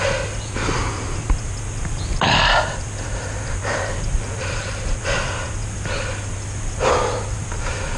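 A person breathing hard in rhythmic puffs about once a second, with one much louder rush of air about two and a half seconds in.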